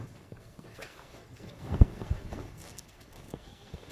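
A single dull, low thump about halfway through, with a fainter knock just after it, over quiet room tone with faint rustling.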